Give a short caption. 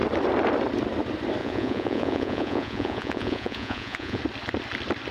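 Wind rushing over the phone's microphone on a moving motorbike on a rain-wet road.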